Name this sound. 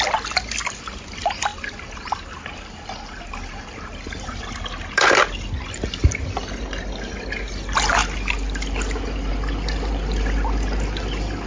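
water splash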